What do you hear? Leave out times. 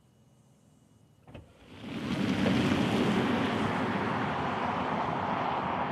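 Tesla Model S P85D dual-motor electric sedan launching hard from a standstill.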